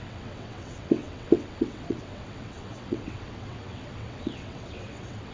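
Dry-erase marker writing on a whiteboard: a few faint, short taps and strokes at irregular intervals over a low hiss.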